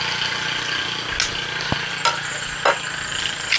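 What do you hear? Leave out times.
A bolo knife cutting a green banana leaf midrib.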